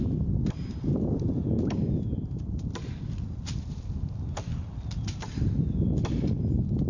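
Machete blade chopping into a small tree trunk, what looks to be poplar, with sharp wooden strikes about once a second. The machete is an 18-inch serrated Harbor Freight machete.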